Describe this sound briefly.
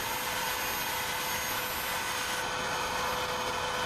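BobsCNC E3 desktop CNC router's spindle running at high speed as the bit carves stars into a wood panel. It is a steady, high whine made of several tones, and the pitch dips slightly now and then as the load on the bit changes.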